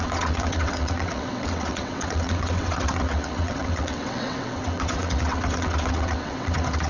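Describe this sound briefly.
Typing on a Lenovo ThinkPad USB keyboard with TrackPoint: its low, laptop-style keys click in quick, irregular runs with short pauses. A low hum underneath comes and goes.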